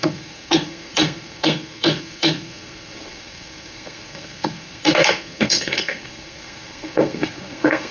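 A steel pin punch tapped with a small plastic-faced hammer, six sharp taps about half a second apart, driving the tiny mainspring pin out of a SIG P230 hammer strut and magazine catch assembly held compressed in an arbor press. A louder clatter of knocks follows about five seconds in, with a few lighter knocks near the end.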